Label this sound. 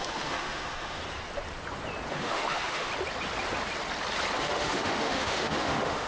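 running water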